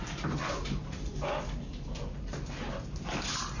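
A dog whining faintly while it plays with tennis balls, with a few light knocks on the floor.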